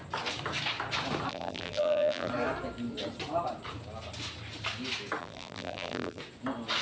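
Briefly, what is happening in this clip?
Table tennis rallies: the ball clicking off the paddles and the table again and again, mixed with people's voices and calls.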